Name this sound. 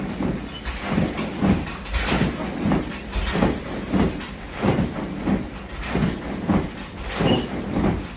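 breathing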